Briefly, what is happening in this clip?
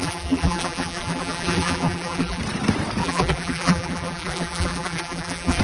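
Steady water splashing and churning as milkfish thrash in a seine net hauled through shallow pond water, with many small splashes throughout.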